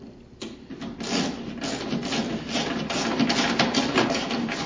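Ratchet wrench with a 9/16-inch socket clicking rapidly as it drives a lag screw through a metal barn-door track into the wall, starting about half a second in.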